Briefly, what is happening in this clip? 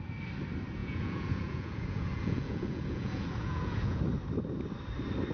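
Airbus A300-600ST Beluga's two General Electric CF6-80C2 turbofans at takeoff power as the jet rolls down the runway and lifts off. The engines make a steady deep rumble with a faint high whine above it.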